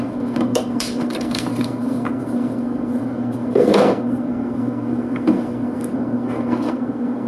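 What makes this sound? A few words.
power screwdriver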